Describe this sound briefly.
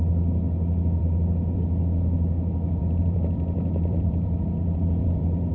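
Diesel limited express train running, heard inside the passenger car: a steady engine drone under a haze of running noise.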